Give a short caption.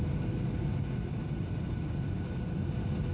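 Steady rumble of an airliner's engines and rushing air, heard inside the cabin on final approach to landing, with a faint steady whine over the rumble.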